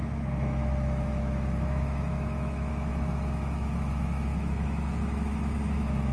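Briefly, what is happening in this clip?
JCB JS205 crawler excavator's diesel engine running steadily, broken by several abrupt cuts.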